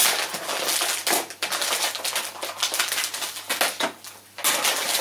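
Scissors snipping open a plastic packaging bag, the plastic crinkling and rustling with many small sharp clicks, and a short pause about three and a half seconds in.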